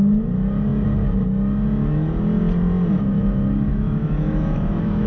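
Dodge SRT V8 engine accelerating, heard from inside the cabin. The engine note climbs, dips briefly under half a second in as the car shifts up, then pulls on steadily in the next gear.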